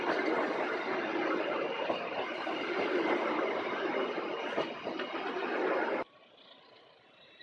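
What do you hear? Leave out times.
Passenger train coaches rolling past close by: a loud, steady rush of wheel-on-rail noise with scattered clicks.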